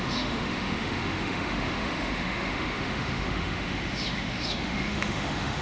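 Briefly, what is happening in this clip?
Articulated city bus driving past close by.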